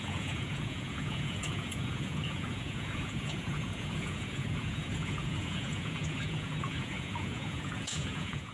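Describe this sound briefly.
Steady rushing outdoor noise.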